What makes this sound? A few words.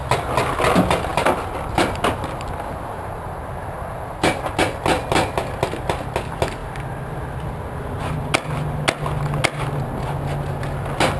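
paintball marker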